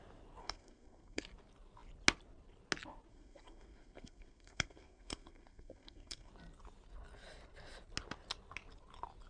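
Close-miked chewing of a mouthful of noodles, with crunching and a scatter of sharp, irregular mouth clicks; one click about two seconds in is much louder than the rest.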